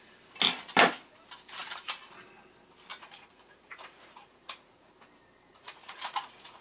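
Light metallic clicks and clinks of a tin toy robot's sheet-metal body being worked with a small tool and pulled apart by hand, with a couple of sharp clicks about a second in and another cluster near the end.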